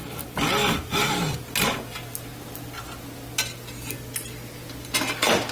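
Workbench handling sounds as a plastic connector is set in a bench vise: rubbing and scraping with a few light clicks, and a sharper knock near the end.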